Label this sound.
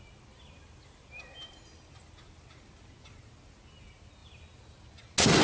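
rifle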